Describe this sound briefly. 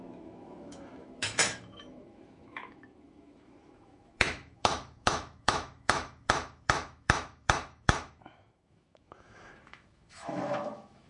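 Hand hammer striking a slot punch driven into a hot wrought-iron hammer blank on the anvil, punching the eye: three runs of sharp, steady blows, the last run faster, with lighter metallic clinks and ringing between them.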